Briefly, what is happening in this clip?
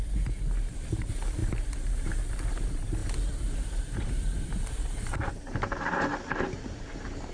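Mountain bike descending a rough forest trail, heard through a handlebar-mounted action camera: wind buffeting the microphone as a steady rumble, with a dense rattle of small knocks from the bike bouncing over roots, rocks and wooden slats.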